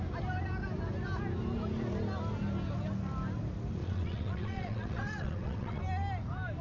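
Crowd of onlookers talking, many overlapping voices, over a steady low rumble.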